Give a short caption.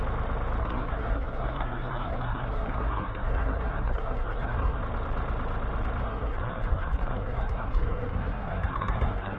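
Ford Dexta 2000 tractor's diesel engine running steadily under load while pulling a two-furrow mounted plough through the soil.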